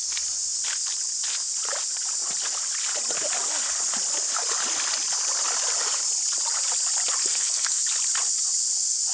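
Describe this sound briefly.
Splashing and sloshing of shallow river water as people wade and reach into it, in irregular bursts, over a steady high-pitched drone of forest insects.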